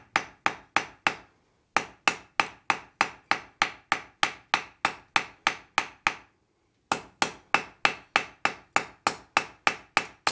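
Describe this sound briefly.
Hand hammer striking a hot mouse-tail taper held in tongs on a steel anvil.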